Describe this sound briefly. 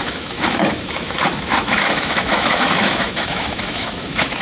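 Clear plastic packing material crinkling as a cat pulls at it with its mouth.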